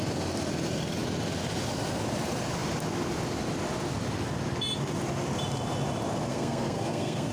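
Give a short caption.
Motorcycle ridden in road traffic: its engine running steadily under a dense, even road noise.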